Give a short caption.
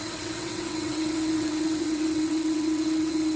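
Rotary three-layer detergent tablet press running steadily: a loud, even machine hum with one strong steady tone and a fine, fast ripple in it.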